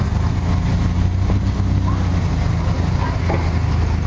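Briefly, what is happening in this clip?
Classic car engines idling and rumbling low and steady as a line of cars crawls past at walking pace, with onlookers' voices faintly behind.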